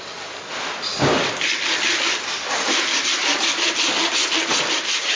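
A long knife sawing back and forth through the head and gill area of a whole large tuna, a rasping scrape on each quick stroke at about five strokes a second. A dull thump comes just before the strokes begin.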